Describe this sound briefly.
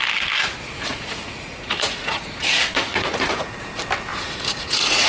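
Razor blade slicing through skateboard grip tape along the deck's edge, a gritty rasp in bursts.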